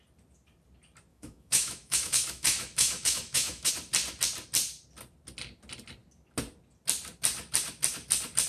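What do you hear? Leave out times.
1930 Corona Sterling manual portable typewriter being typed on.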